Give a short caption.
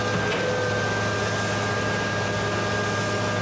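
John Deere 200C LC excavator's diesel engine running steadily as the boom and bucket work dirt, a constant hum with a steady whine over it and a few faint knocks.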